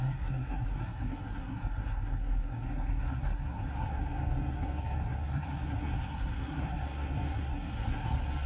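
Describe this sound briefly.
Engine of a side-by-side off-road vehicle (SSV) running steadily at a cruise, heard from a camera mounted on its hood.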